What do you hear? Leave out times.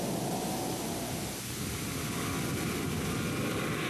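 Jet noise from a Lockheed L-1011 TriStar's Rolls-Royce RB211 turbofans as the airliner flies low past.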